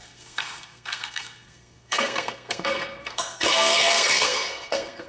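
Milwaukee M12 2457 cordless 3/8-inch ratchet running in two short bursts, the first about two seconds in and the second, the louder, about three and a half seconds in, each lasting under a second. A few light metal clicks come before them as the socket is fitted onto the axle nut.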